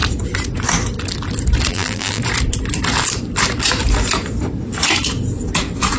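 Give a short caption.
Plastic packaging crinkling and tearing as a small packet of connectors is opened.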